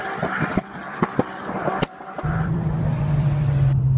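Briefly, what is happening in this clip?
Car engine at full throttle on a highway, heard from inside a car.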